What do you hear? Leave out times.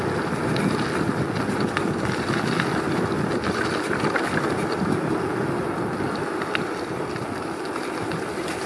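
Steady rush of wind on the microphone of a moving bicycle rider's camera, mixed with the rumble of tyres rolling over a leaf-strewn gravel path and light scattered crackles.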